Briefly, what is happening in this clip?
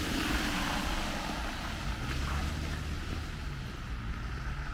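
A car driving past on the street.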